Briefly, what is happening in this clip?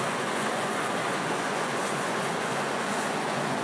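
Small waterfall rushing, close by: a loud, steady hiss of falling water pouring into a rock pool.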